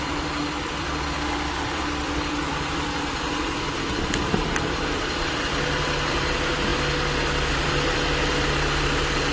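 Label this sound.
truck engine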